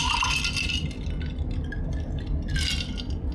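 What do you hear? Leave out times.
A drink is poured from a small plastic bottle into a glass, splashing into the glass with a clink.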